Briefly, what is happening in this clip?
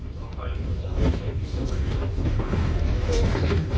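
Interior of a Volvo B5LH hybrid double-decker bus on the move: steady low drivetrain and road rumble with frequent sharp rattles and knocks from the body and fittings.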